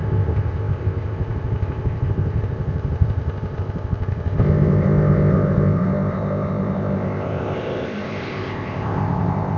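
Side-by-side UTV engine idling with an even low pulsing. About four and a half seconds in it changes abruptly to the engine running steadily at road speed, louder, with a steady droning tone.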